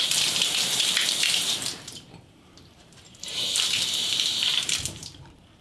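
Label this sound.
water valve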